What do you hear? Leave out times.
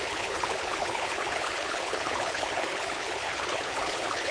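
Steady, even rushing hiss with no rhythm or change.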